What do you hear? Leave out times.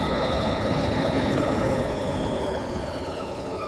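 Electric motor and drivetrain of a 2020 Harley-Davidson LiveWire whining under way, over wind and road noise at the helmet. The whine climbs slightly.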